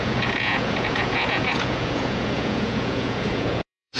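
A few short, scratchy creaking sounds in the first two seconds, over a steady shop hum: a gloved hand working the oil filter housing cap, which has been cracked free so the old oil drains down.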